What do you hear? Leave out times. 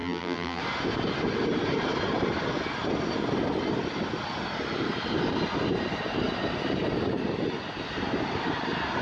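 Boeing 727-200 freighter's three Pratt & Whitney JT8D turbofans at takeoff power as the jet starts its takeoff roll. A loud, steady jet roar with a fluttering low rumble and several steady whining tones over it.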